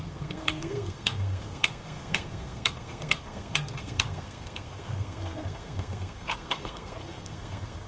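Metal spoon clinking against a stainless steel bowl while eating, sharp clicks about twice a second that thin out after the first half, with two more near the end. Steady rain hisses on the tent behind.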